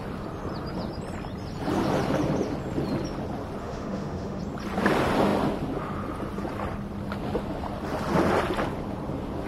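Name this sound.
waves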